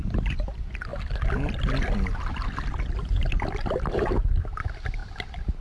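Water splashing and sloshing with scattered knocks and clicks, as a person crawls through a shallow cave stream.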